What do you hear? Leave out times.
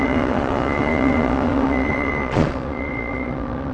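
Kaohsiung MRT train's door-closing warning.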